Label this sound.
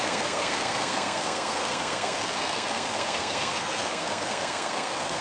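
rain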